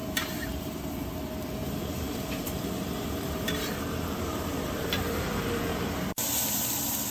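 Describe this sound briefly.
Oyster omelettes sizzling on a round griddle, with a metal spatula scraping and tapping now and then over a steady hum.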